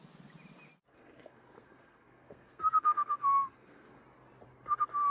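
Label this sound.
whistling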